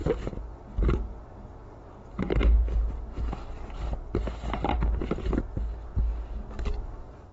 Sound effects > Objects / House appliances
FOLYProp-Blue Snowball Microphone Camelbak Magnetic Quick Stow Cap, Opens, Closes Nicholas Judy TDC
A Camelbak magnetic quick stow cap opens and closes.